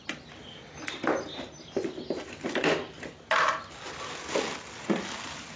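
Lid of a small plastic pail being pried open by hand, giving a run of sharp snaps and clicks as the rim comes free, then knocks as the lid is set down and the plastic bag of powder inside rustles near the end.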